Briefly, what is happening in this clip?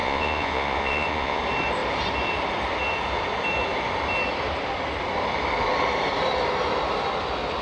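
Speaker of a radio-controlled truck's sound module playing a steady diesel-engine sound.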